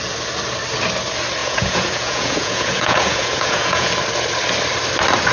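Cut okra pieces dropped by hand into a steaming pot, with a few sharp knocks and clatters about three seconds in and again near the end, the last the loudest. A steady sizzling hiss comes from the hot pot.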